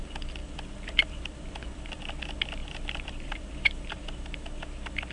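Small, irregular clicks and light scrapes of a fingernail and a small screwdriver tip working the half-head case screws on the rim of an 18-size pocket watch movement, with two sharper clicks, about a second in and near four seconds.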